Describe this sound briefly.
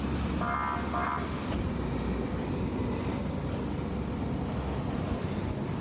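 A fire engine's motor runs steadily and loudly at the scene while it supplies water to a hose line on a burning truck.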